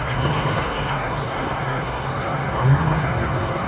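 Honeybees buzzing around an open hive: a steady low hum, with a steady high hiss over it.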